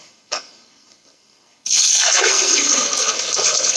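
Water pouring steadily into a plastic blender jar over hemp hearts, starting suddenly about two seconds in after a short tap.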